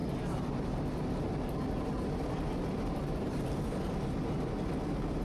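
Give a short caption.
Steady drone of a Volvo B7TL double-decker bus heard from inside the saloon while under way: the rear-mounted diesel engine and its radiator cooling fan running, with road rumble.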